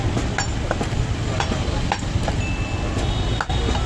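Steel meat cleaver chopping goat meat on a wooden chopping block: about five sharp, irregular strikes, each with a brief metallic ring from the blade, over a steady low background rumble.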